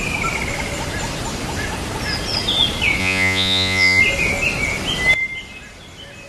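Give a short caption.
Outdoor ambience of several birds chirping and calling over a steady background hiss.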